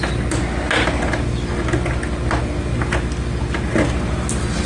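A few sparse light clicks and taps of fairing fasteners and hand tools being handled, the sharpest about a second in, over a faint low hum.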